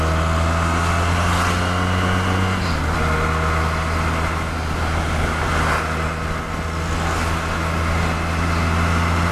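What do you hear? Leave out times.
Benelli 300's parallel-twin engine running through an aftermarket Yoshimura exhaust while riding, with a steady, loud exhaust note.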